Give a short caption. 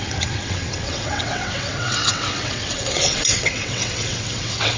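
Metal spoon clinking against an amber glass bowl as rice and fried egg are scooped up.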